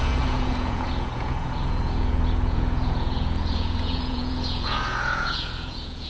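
Low rumble of a car engine fading away, then a bird calling twice near the end.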